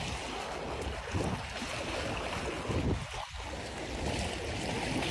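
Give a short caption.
Water sloshing and splashing as someone wades through shallow water, with wind rumbling on the microphone.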